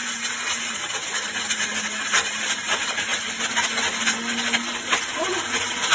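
Silver Crest countertop blender running at full speed, a steady whir with many sharp clicks as hard pieces strike the jar while being crushed.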